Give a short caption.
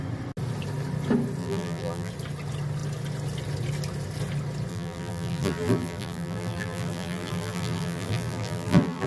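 Tap water running into a stainless-steel pot of Japanese rice in a sink as the rice is washed before cooking. A few short knocks.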